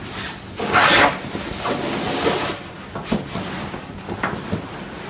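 Cloth drape rustling and swishing as it is bunched and slid along a plastic pipe rail, loudest about a second in. A few short light knocks from the pipe frame follow near the end.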